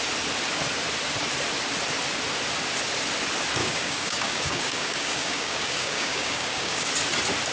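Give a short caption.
Steady hiss of background noise with scattered sharp knocks and clatter.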